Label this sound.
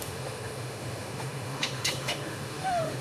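animal call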